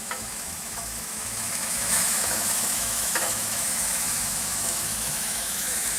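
Sliced onions frying in olive oil in a frying pan, a steady sizzle as they are stirred, with a few light clicks of the utensil against the pan.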